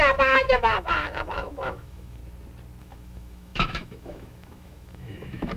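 A voice making a drawn-out wordless sound that slides down in pitch, then a brief vocal sound about four seconds in, over a steady low hum from the old kinescope soundtrack.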